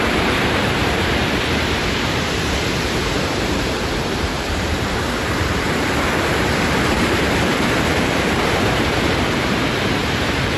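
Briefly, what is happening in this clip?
Small waves breaking and washing up a sandy beach: a steady rush of surf that swells and eases slowly.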